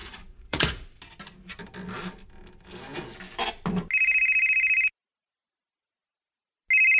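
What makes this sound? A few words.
telephone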